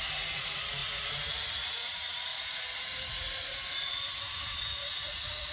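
Zip-line trolley pulleys running along the steel cable, a steady whine that rises slowly in pitch, over wind rushing across the microphone.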